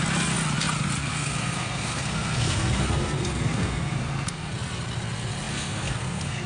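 Mitsubishi Fuso dump truck's diesel engine running hard and steady under heavy load as the truck labours, stuck in deep mud.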